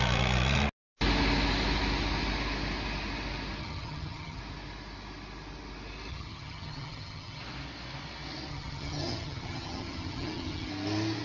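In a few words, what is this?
tractor engine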